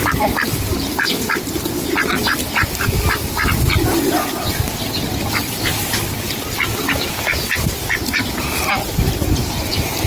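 Ducks quacking in short, scattered calls that overlap at times, with the loudest call near the end.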